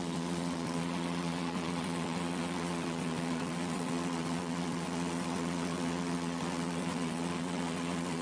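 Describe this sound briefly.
A small Cessna's piston engine and propeller running steadily in flight, heard inside the cabin as a loud, even drone with two strong low hums.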